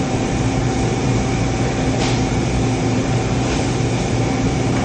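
Steady mechanical hum and air noise of commercial kitchen equipment, with a couple of faint ticks partway through.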